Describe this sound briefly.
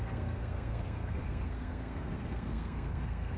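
Outboard motor of a rigid inflatable boat running steadily under way, with wind buffeting the microphone and water rushing and slapping against the hull.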